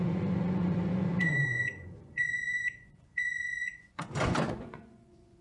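Microwave oven running with a steady hum that winds down, then three beeps about a second apart as the timer ends the cooking cycle, followed by a clunk and clicks of the door latch opening.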